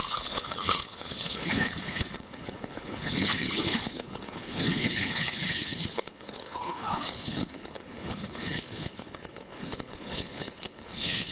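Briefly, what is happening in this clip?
Many fireworks and firecrackers crackling and popping without a break.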